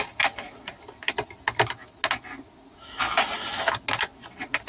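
Light clicks and taps of a USB cable's plug against the side of a laptop as it is fumbled into the USB port, with a stretch of scraping a little after three seconds in.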